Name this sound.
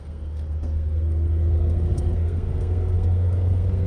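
vehicle engine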